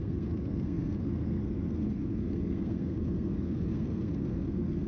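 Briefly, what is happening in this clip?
Steady cabin noise of a Boeing 737-800 in flight: the even, low rumble of its CFM56 engines and airflow heard inside the cabin, unchanging throughout.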